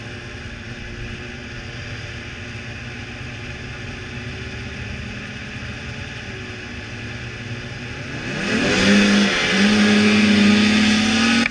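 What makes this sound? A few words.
snowmobile engine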